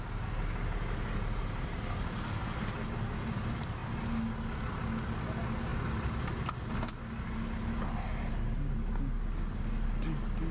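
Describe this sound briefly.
Ram rollback tow truck's engine idling steadily, with a few brief knocks.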